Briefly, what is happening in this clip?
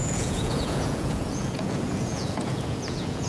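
Outdoor ambience of scattered bird chirps, each a quick falling whistle, over a low steady rumble, with a couple of faint ticks.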